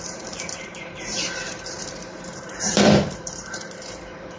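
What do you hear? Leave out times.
Hands mixing and tossing string hoppers (idiyappam) in a metal pan: a soft rustle broken by a handful of knocks and clinks against the pan.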